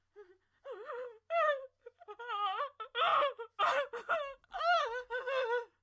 fear crying 3
Woman crying in fear, pain & horror
fear, horror, woman-crying